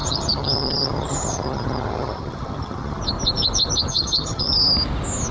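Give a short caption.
Male yellowhammer calling: four loud phrases of rapid repeated high notes, the first two ending on a higher note.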